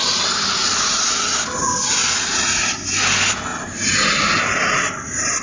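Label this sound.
spray gun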